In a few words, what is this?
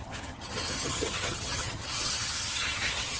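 brake cleaner spray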